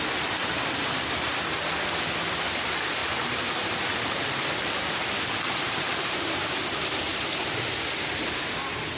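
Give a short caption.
Man-made waterfall splashing over rocks: a steady, even rush of falling water.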